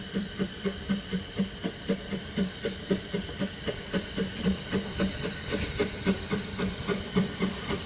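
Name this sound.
steam locomotive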